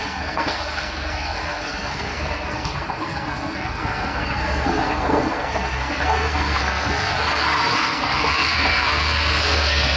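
Loaded diesel goods trucks running slowly round a hairpin bend, a low engine rumble under a broad rushing noise. It grows louder toward the end as one truck passes close by.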